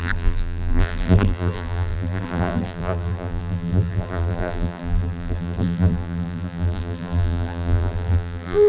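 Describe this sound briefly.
Wind buffeting the microphone of an action camera on a kayak at sea, a steady low rumble.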